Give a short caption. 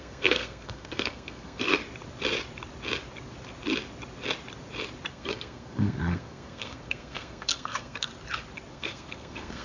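A person chewing ridged Walkers Double Crunch potato chips with the mouth close to the microphone.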